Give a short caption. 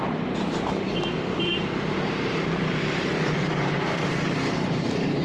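A vehicle engine running steadily at an even pitch, with road noise around it and a few faint clicks.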